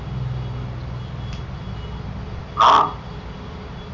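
A steady low hum, with one short, loud, harsh cry about three seconds in.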